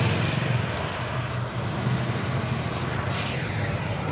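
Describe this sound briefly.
A motor vehicle engine running close by with road noise.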